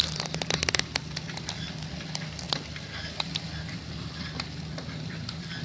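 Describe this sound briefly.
Handmade four-wheel pedal cargo bike rolling along a paved road.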